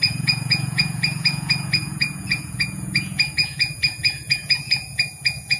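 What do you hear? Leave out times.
Palm squirrel calling.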